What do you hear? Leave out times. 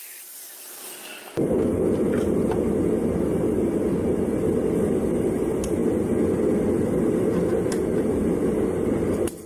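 An angle grinder grinding a steel axe blank, heard as an even hiss.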